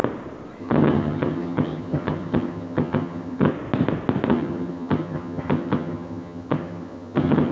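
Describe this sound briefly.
Aerial fireworks display.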